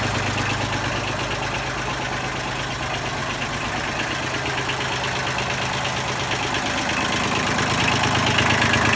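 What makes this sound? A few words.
tractor engine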